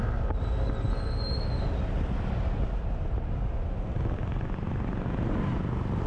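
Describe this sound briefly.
Steady wind rush over the microphone and the drone of a Yamaha scooter's engine cruising at about 60 km/h.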